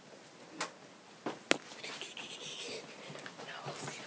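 Close handling noise: a few light clicks and knocks, the sharpest a little under two seconds in, then a second of soft rustling.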